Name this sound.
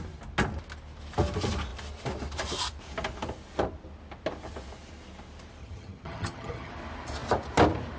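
refrigerator drawer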